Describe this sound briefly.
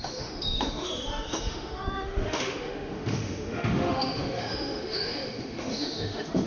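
Basketball dribbling and bouncing on a hardwood gym floor, mixed with repeated brief high-pitched sneaker squeaks as players cut and stop, all echoing in the gym.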